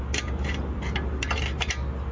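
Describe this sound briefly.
Scattered metallic clinks and taps of a wrench, bolts and metal intake parts as an aftermarket air intake and heat shield are fitted in an engine bay.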